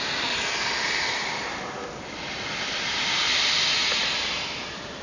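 Python molurus hissing twice, two long breathy hisses of about two seconds each, the second one louder.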